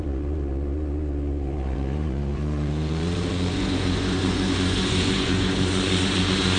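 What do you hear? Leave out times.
Cub Crafters NX Cub's engine and propeller running steadily at low power.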